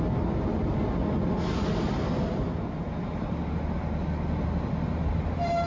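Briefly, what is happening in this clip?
PESA Link diesel railcar slowing into a station, heard from inside: rumble of the running gear.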